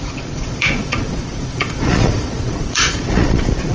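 Scattered small clicks and taps of metal pistol parts: a pin being pushed through a Glock 20 frame while the slide release is worked into place, with one sharper click about two and a half seconds in.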